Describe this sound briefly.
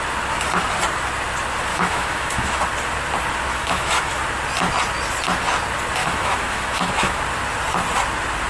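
Kitchen knife slicing a garlic clove on a cutting board.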